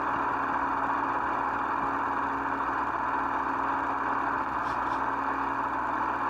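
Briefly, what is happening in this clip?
Steady noise of a Chinook ultralight on skis sliding over snow after landing, heard as a playback through a small speaker.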